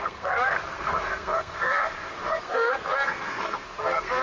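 Geese honking, a steady series of short calls at about two a second.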